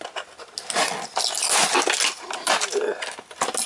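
Cardboard packaging being handled: a hobby knife slitting packing tape, with irregular scraping, rustling and light clicks of cardboard being worked loose.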